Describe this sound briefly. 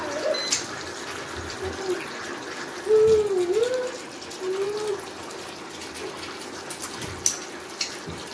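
Eating sounds from boiled yam with egg sauce eaten by hand: wet mouth and chewing noises with a few sharp smacks, and short closed-mouth "mmm" hums of enjoyment.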